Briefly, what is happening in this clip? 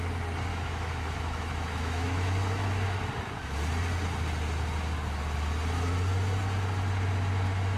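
Heavy earthmoving machine's diesel engine running, a deep steady drone whose pitch shifts a few times.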